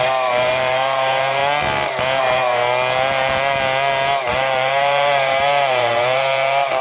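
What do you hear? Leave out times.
STIHL two-stroke chainsaw ripping lengthwise down a damar log, the engine running hard under load with its pitch rising and falling as the chain bites.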